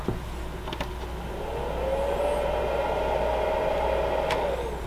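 Light metallic clicks of charger-lead ring terminals being handled and fitted onto the battery's terminals, then a steady motor-like whine that rises in pitch over about a second, holds for a couple of seconds and falls away about four and a half seconds in.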